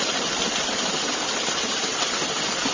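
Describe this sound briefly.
Steady rushing of stream water, close and loud.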